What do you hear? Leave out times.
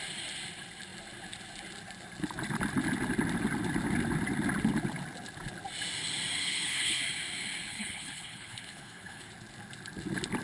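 Scuba regulator breathing underwater.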